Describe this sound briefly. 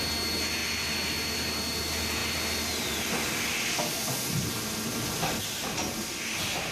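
CNC milling machine cutting an aluminium profile under flood coolant: a steady high whine over a low hum.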